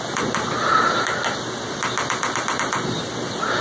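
A series of short, faint clicks as the highlight is stepped key by key across Kodi's on-screen keyboard. They come singly at first, then in a quick run of about eight in the last second and a half.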